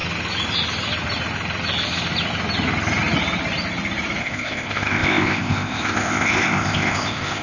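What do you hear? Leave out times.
Farm tractor's diesel engine running as it pulls a loaded trailer, growing steadily louder as it approaches.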